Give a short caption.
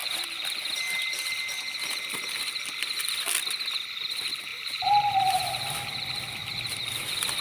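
Steady high trilling of night insects.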